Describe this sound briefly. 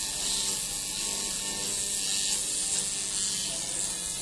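Static hiss from a Kenwood KT-313 FM/AM tuner played through speakers as its tuning dial is swept between stations, the noise shifting as the knob turns.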